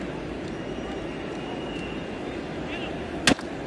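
A steady ballpark crowd murmur, cut about three seconds in by one sharp crack of a wooden bat striking a pitched baseball. The crack marks solid contact: a high drive to left field.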